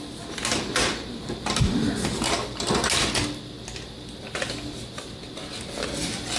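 The plastic body shell of a Promark GPS Shadow drone being handled and pulled apart: a string of sharp clicks and knocks of hard plastic with rustling between them, the loudest snaps about a second and a half and three seconds in. The sound cuts off suddenly near the end.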